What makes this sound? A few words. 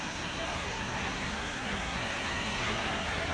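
jet engine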